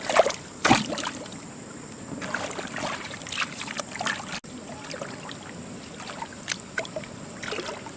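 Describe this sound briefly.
Water splashing and sloshing in irregular bursts, with a trickle between them, over a steady high-pitched whine.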